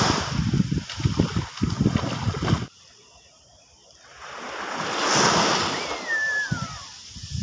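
Small waves breaking and washing up a sandy beach, with wind buffeting the microphone. The sound cuts off abruptly about two and a half seconds in, then the wash of another wave swells and fades, and a single short falling whistle is heard a little after the middle.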